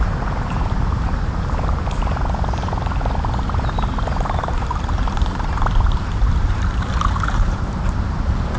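Steady water noise around a drifting fishing kayak, with a low wind rumble on the microphone.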